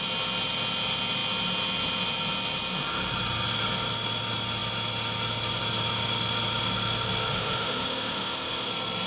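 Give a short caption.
Skyfire SVM1 CNC milling machine running a carbide end mill through an aluminium block: a steady high spindle whine with cutting noise underneath.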